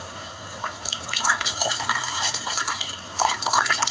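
A thin stream of water from the return hose trickles and splashes into a bucket of water, with irregular drips and plops, over the faint steady hum of a small submerged aquarium pump. The pump is pushing water around the torch's cooling loop, and water is flowing back.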